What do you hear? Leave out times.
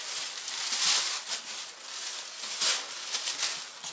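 Thin plastic shopping bag crinkling and rustling around a walking cat's hindquarters.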